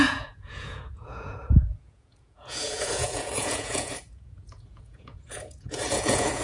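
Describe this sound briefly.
A person slurping Buldak instant noodles off chopsticks.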